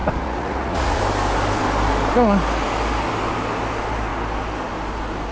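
A vehicle passing on a wet road: tyre hiss swells from about half a second in and slowly fades, over a steady low hum.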